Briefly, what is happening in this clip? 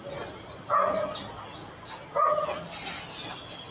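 Rural outdoor ambience.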